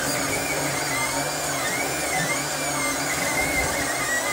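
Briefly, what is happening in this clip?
Lulzbot TAZ 5 3D printer running a print.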